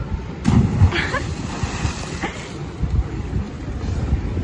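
A person jumping into the sea from a rock, hitting the water with a splash about half a second in, followed by wind buffeting the microphone over moving sea water.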